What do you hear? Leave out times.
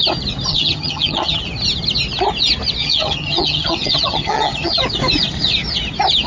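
A flock of chickens clucking while they feed, over a constant chorus of high, rapid chick peeping.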